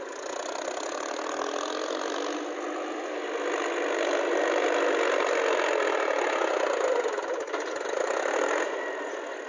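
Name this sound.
tractor engine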